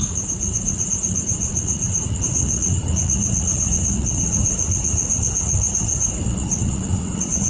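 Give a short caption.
Crickets chirring steadily over a low steady hum.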